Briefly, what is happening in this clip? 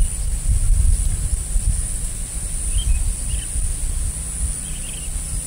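Steady high-pitched drone of insects, with gusty wind rumbling on the microphone and a few faint short bird chirps.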